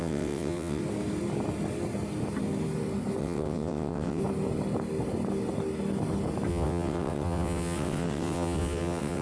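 A motorcycle engine runs with road and wind noise while riding, heard from on the bike. From about seven seconds in, a low pulsing thump joins in.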